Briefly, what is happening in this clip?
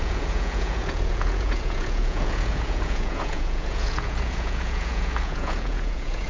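Mitsubishi Colt Diesel truck's diesel engine running with a heavy low rumble.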